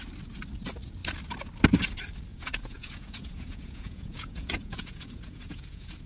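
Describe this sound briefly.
Handling of a string of Christmas lights on an artificial tree.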